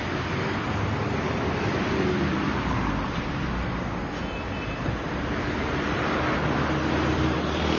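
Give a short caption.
City street traffic: cars and scooters passing.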